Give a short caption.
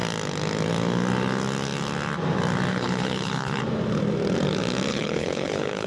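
Several racing quad bikes running hard around a track, their engines overlapping and revving up and down, with the pitch repeatedly rising and falling.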